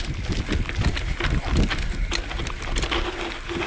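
Mountain bike clattering and rattling over a rough, rooty forest trail descent, with wind rumbling on the camera microphone.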